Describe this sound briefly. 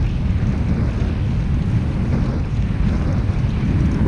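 Wind buffeting a GoPro's microphone as it moves along the track: a loud, steady low rumble.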